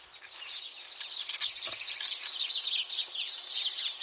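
A busy chorus of small birds chirping: many short, quick, high calls overlapping one another without pause, growing thicker about a second in.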